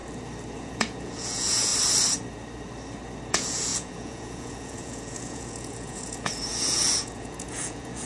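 Torch lighter clicking three times, each click followed by a short hiss of the flame as it is held to a pipe's bowl, with a few small soft hisses near the end.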